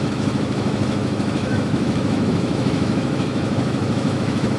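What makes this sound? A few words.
ferry engine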